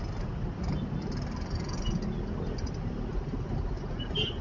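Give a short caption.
Dense city traffic: motorcycle and car engines running in slow, congested traffic, with a city bus passing close alongside. A few short high-pitched squeaks sound over the steady rumble.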